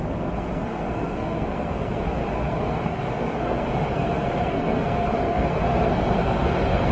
S-Bahn Berlin - train passing by in distance, arriving in station
Train passing by in ca 15m distance, arriving in a station to the far right of the stereo field, departing from there.
arrive, depart, train-station, announcement, railway, train, departing, departure, S-Bahn, platform, railway-station, arrival, rail, trains, Berlin, arriving